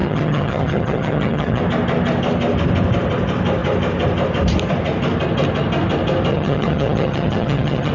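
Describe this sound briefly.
Sony ceiling fan running at full speed with bent blades, a steady mechanical whir with a fast, even pulse. The fan is wobbling dangerously because one blade is bent up and one down, throwing the rotor out of balance.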